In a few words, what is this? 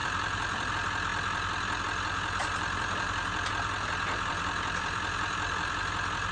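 truck engine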